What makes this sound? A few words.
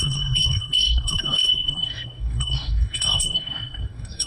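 cow bell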